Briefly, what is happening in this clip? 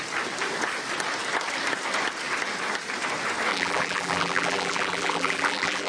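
Audience applauding.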